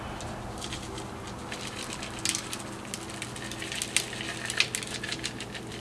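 Dry barbecue rub being sprinkled over a beef roast: faint, irregular light ticks of granules falling onto the meat and an aluminum sheet pan, with a few sharper ticks.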